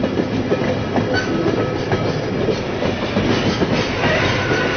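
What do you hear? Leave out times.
Container freight wagons rolling past close by: steady wheel-on-rail noise.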